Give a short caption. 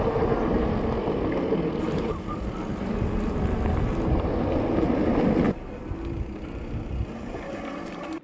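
Wind and tyre noise from riding a mountain bike over a rough track, picked up by a camera on the rider.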